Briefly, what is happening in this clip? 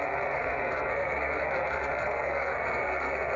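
Rushing receiver hiss from a transceiver's speaker, tuned to a 47 GHz rain-scatter path.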